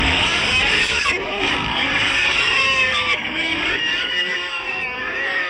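Closing tail of a black metal track after the band stops: a quiet layer of several wavering, gliding wail-like tones that fade away to nothing at the end.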